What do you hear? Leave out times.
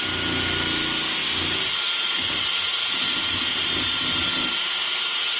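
Electric drill running steadily with a constant whine, spinning a paint-stirring paddle in a tin of paint.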